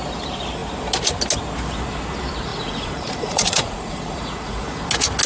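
Light sharp clicks in three quick pairs, a couple of seconds apart, from a car radio wiring harness and FM antenna booster being handled, over a low steady rumble.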